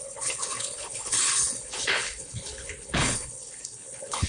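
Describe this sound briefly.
Kitchen handling sounds: scattered clinks and knocks of utensils and containers being picked up and set down.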